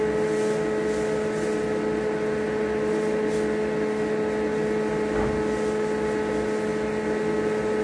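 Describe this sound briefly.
A steady, unchanging machine hum with a strong, constant pitch, like a motor running. A few faint rustles and knocks come over it as straw is tossed from a cart into the pens.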